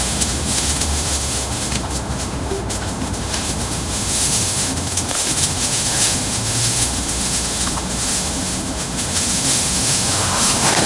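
German shorthaired pointer puppies and an adult dog padding about on straw bedding: soft rustling of straw with a light patter of small steps, and a louder rustle near the end.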